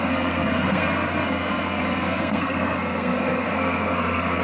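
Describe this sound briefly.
Hyundai crawler excavator's diesel engine running steadily as the machine digs with its bucket.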